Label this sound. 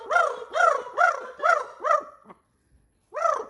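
parrot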